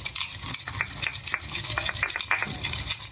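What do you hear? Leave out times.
Dry-roasted spices, cumin and fenugreek among them, being ground in a stone mortar.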